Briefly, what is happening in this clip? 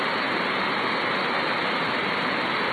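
Athirappilly Falls in full flood: a loud, steady rush of falling water that never lets up.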